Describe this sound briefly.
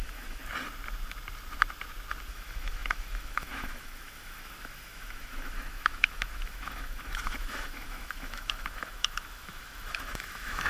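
Steady hiss of water spraying from a pond's aerating fountain.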